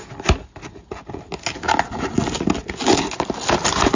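A small cardboard blind box handled with a single click, then torn open: cardboard tearing and crackling through the second half, with a sharp click near the end.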